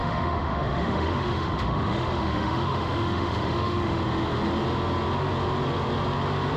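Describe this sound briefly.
Dirt modified race car's V8 engine at racing speed, heard from inside the cockpit, loud and continuous. Its pitch rises and falls repeatedly as the throttle is lifted into the corners and reapplied on the straights.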